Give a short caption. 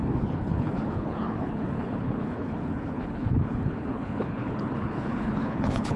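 Steady low outdoor rumble of background noise.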